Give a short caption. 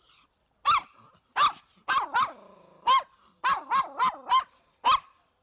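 Pomeranian barking: about twenty short, high-pitched barks, some in quick runs, the reactive barking this small dog shows around other dogs.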